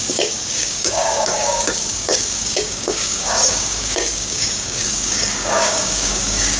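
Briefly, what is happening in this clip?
Perforated steel spoon stirring and scraping a crumbly chana dal filling in a hot pan, with quick metal-on-metal clinks over a steady high sizzle of the frying filling.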